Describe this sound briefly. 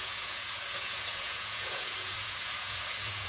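Floured pork rib pieces frying in hot oil to brown and seal them: a steady sizzle with light crackling.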